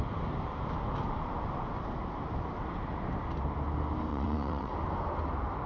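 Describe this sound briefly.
City street traffic heard from a moving bicycle: a steady wash of car and motorbike engines and tyre noise.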